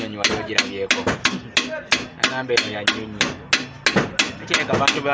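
Hammer tapping on the crown of a piston, driving it through a ring compressor into a diesel engine's cylinder bore. The taps come in a steady rhythm of about three a second.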